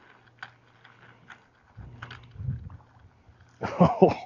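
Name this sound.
voice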